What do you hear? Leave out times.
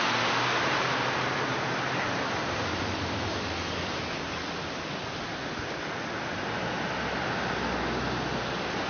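Steady rushing of fast-flowing floodwater in the swollen Burnett River.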